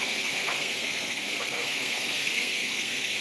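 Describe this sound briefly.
Retro C component saw running.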